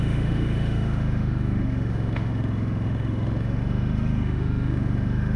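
ATV engine running steadily in low gear at a slow crawl, a constant low drone.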